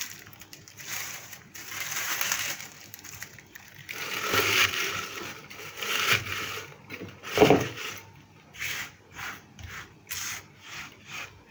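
Dried linden flowers and leaves rustling and crackling as a hand presses them down into a stainless steel teapot, with one louder thump about two-thirds through. Near the end a run of short scratchy rubs, about two a second, as the hand gathers dried flowers on a wooden cutting board.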